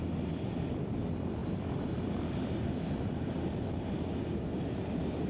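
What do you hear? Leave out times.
Piaggio P.180 Avanti II's twin Pratt & Whitney PT6A turboprops running steadily at taxi power, their pusher propellers giving a steady low tone under the turbine noise.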